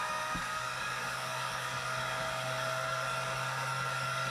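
Electric pasta machine motor running steadily with a hum and a whine, turning the cutter rollers as a thin sheet of egg-noodle dough is fed through.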